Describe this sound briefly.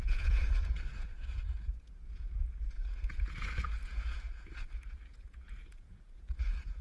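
Skis sliding and turning through soft snow.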